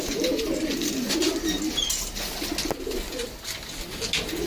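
Several homing pigeons in a loft cooing, their wavering low calls overlapping, with a single sharp click about three seconds in.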